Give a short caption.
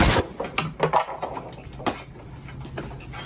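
Boxes and merchandise knocked off store shelves, clattering and thudding onto the floor in a run of separate knocks.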